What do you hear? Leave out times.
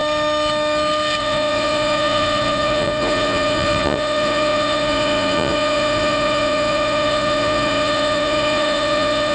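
The electric motor and propeller of a Multiplex EZ Star FPV plane, heard from on board, running with a steady whine during the climb.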